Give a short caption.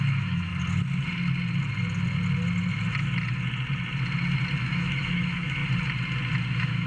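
A pulling truck's engine idling loudly and steadily, heard from inside its cab.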